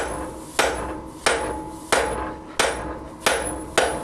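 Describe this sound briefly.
Hand hammer forging a red-hot steel bar on an anvil.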